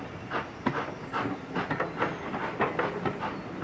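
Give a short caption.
Steam locomotive hauling a train of coaches.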